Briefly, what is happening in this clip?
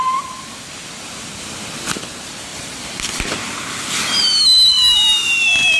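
Whistling fireworks on a fire-dragon figure, over a hiss of burning sparks.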